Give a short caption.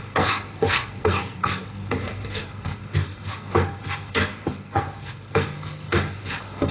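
Wooden spatula scraping and tapping against a frying pan, stirring spice powders that are dry-roasting.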